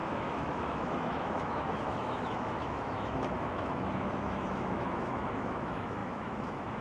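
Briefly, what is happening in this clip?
Steady hiss of road traffic in a residential street.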